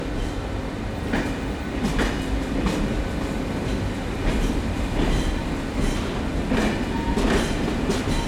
Gare, Strasbourg, France - ElectricTrain
Départ quai no4 du train à Destination de Lyon